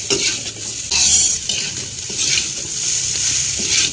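Metal spatula stirring and scraping fried tiwul with water spinach and egg around a wok, with repeated scrape strokes over a steady frying sizzle.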